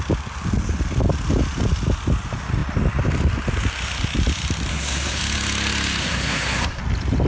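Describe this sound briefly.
Predator 212cc single-cylinder four-stroke engine of a homemade tracked snowbike running under load as it drives across snow, heard with irregular low thumps.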